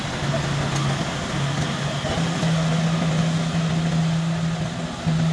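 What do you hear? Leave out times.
A rice combine harvester's engine running steadily with a loud, even drone and mechanical noise.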